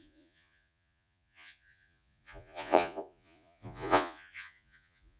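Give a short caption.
Small diecast metal toy cars clattering and clicking against a hard plastic carrying case as they are handled and set into its slots, in several separate knocks with short quiet gaps between.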